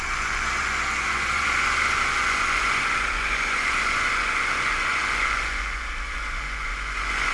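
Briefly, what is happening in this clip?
Motors and propellers of a small remote-controlled aircraft, heard from its onboard camera: a steady high-pitched buzzing whine.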